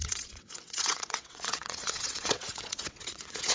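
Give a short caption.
Clear plastic wrapper of a Donruss basketball card fat pack being torn open and crinkled by hand: a steady run of irregular crackles.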